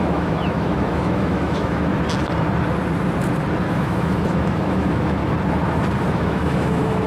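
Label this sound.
putter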